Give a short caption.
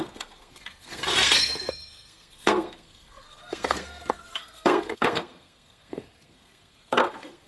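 Red clay bricks being loaded one by one into a steel wheelbarrow.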